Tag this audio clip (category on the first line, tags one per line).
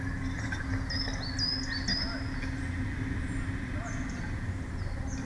Soundscapes > Nature
phenological-recording
nature
Dendrophone
raspberry-pi
weather-data
data-to-sound
sound-installation
natural-soundscape
modified-soundscape
alice-holt-forest
artistic-intervention